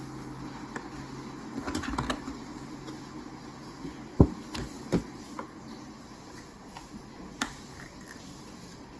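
A kraft paperboard cake box being opened by hand: a quick cluster of crisp paper clicks and crinkles about one and a half seconds in, then two sharp low thumps around the middle and a single light click near the end as the lid flaps are folded back.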